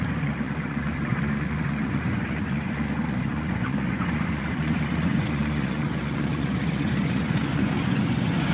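Light airplane's engine running steadily, growing slightly louder toward the end.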